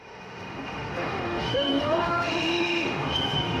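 City street ambience fading in over the first second or so: steady traffic noise with voices mixed in and a few faint, steady high tones.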